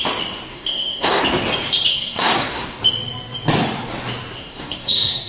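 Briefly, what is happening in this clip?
A badminton rally.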